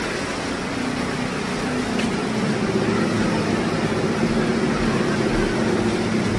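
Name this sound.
vehicle engine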